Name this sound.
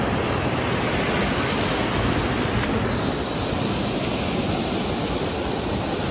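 river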